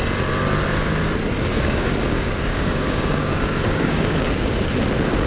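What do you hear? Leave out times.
Wind rushing over the microphone on a moving Honda NC750X motorcycle, with the bike's parallel-twin engine droning underneath.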